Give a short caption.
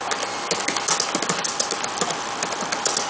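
Typing on a Toshiba laptop keyboard.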